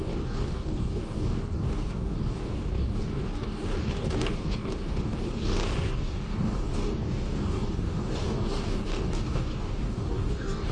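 Wind buffeting an action camera's microphone on a moving bicycle: a steady low rumble with no break.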